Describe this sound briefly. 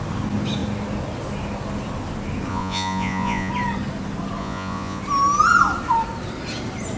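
Asian koel giving the male's mating call: short whistled notes.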